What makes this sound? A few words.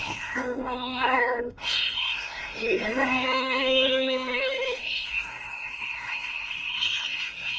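cat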